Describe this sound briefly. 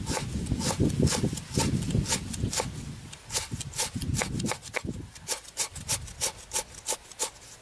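Cleaver slicing lemongrass on a thick round wooden chopping block.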